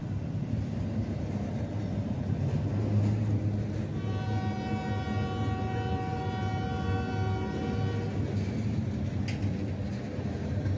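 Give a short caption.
Locomotive horn sounding two long blasts, a chord of several tones.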